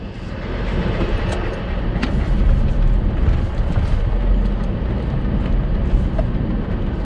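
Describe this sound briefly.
Toyota Tacoma pickup crawling slowly over a rocky trail.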